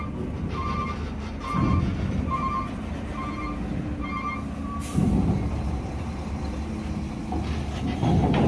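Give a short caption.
Diesel engine of a FAW heavy tractor unit running steadily as it pulls a loaded lowbed trailer down a ferry's steel loading ramp.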